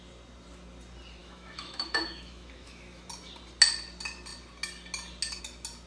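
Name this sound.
kitchenware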